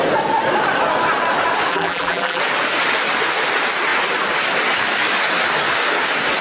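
Audience applauding and laughing, a steady dense wash of clapping.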